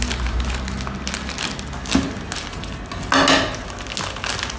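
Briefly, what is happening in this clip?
Grey plastic courier mailer bag being torn open and crumpled by hand: continuous irregular crinkling with a few sharp, louder rips of the plastic.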